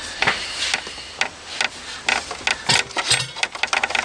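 Irregular clicks and taps of plastic engine-bay parts and a cable being handled by hand, around a dozen sharp ticks scattered unevenly.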